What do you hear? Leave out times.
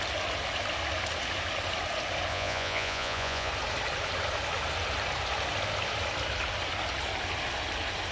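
Steady splashing of a row of small bubbler fountain jets spouting up through shallow pool water.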